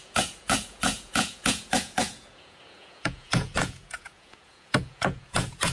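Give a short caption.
Hammer driving nails through split bamboo into wood.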